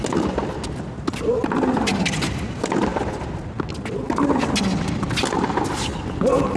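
Tennis rally: racket strikes on the ball, a sharp hit about every second and a half as the ball goes back and forth across the court.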